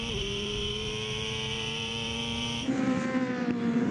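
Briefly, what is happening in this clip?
Racing superbikes' inline-four engines at full race speed, several bikes together, the pitch rising and falling with throttle and gear changes. The engine note jumps abruptly a few times where one shot cuts to another.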